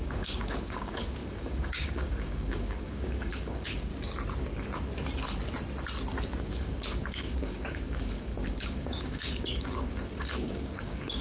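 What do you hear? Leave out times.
Close-up chewing of a person eating rice, pork and bamboo shoots by hand: quiet, irregular wet mouth clicks and smacks at an uneven pace.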